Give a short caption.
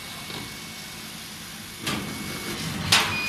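AccTek AKJ1390 CO2 laser cutter running while it cuts acrylic sheet: a steady hiss of air assist and fume extraction with a faint motor whine.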